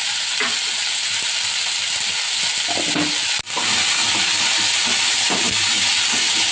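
Sliced onions sizzling in hot coconut oil in a steel kadai while being stirred, the spoon clicking against the pan a few times. The onions are being sautéed until they soften.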